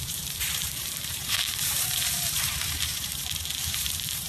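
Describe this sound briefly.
Chopped vegetables sizzling on a hot metal sheet over wood embers: a steady high hiss with occasional crackles and pops.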